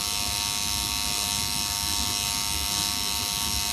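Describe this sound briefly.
Pen-style permanent makeup machine buzzing faintly and steadily while its needle tattoos pigment into the lower lash line as eyeliner.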